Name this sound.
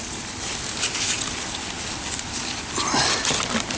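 plant handling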